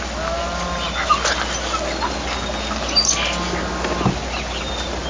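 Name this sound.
puppy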